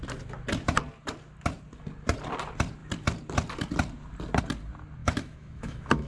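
Paintball markers firing during a game: a rapid, irregular series of sharp pops and smacks.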